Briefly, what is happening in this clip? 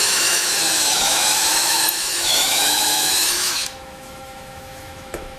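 Power drill running with its bit in a wooden block.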